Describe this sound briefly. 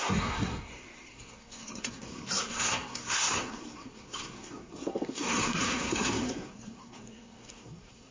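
Domestic pigeon cooing on its nest in a wire cage, with several loud bursts of metallic clatter from the cage bars being handled.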